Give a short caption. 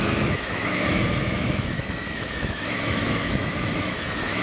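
Off-road motorcycle engine running under way.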